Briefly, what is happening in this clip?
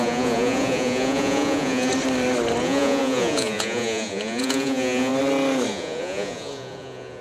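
Turbocharged Arctic Cat M8 snowmobile's two-stroke twin engine under load in deep powder.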